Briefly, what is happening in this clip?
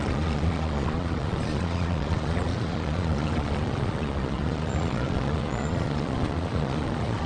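Steady river ambience: a low boat-engine hum over the wash of water, with a few faint high chirps.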